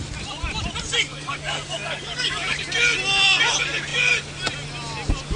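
Shouting voices of players and spectators around an outdoor football pitch during play, over a steady low hum. Louder shouts come near the end.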